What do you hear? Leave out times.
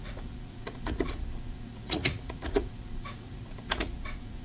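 Keys of a SafeType vertical keyboard being pressed slowly, one at a time, as irregular, isolated keystroke clicks with uneven gaps. This is halting, hunt-and-peck typing on a first attempt at the keyboard.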